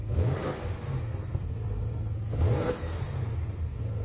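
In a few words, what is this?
car engine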